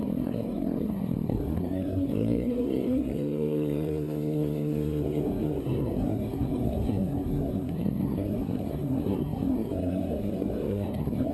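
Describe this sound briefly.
Dirt bike engine running under the rider while riding on sand, the revs rising and falling with the throttle.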